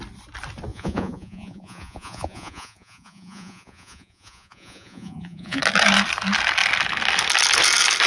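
Dry cat food kibble rattling out of a cardboard box and pattering onto a wooden plate, starting suddenly about five and a half seconds in as a dense stream of tiny clicks. Before that only faint shuffling.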